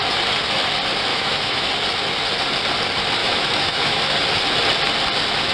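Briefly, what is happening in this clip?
Water running steadily from an inverted glass flask into a hanging glass dish and swirling in it: an even hiss with a faint steady hum underneath.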